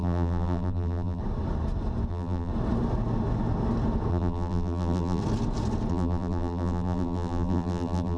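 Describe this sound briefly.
Car driving, heard from inside the car: steady engine and road noise.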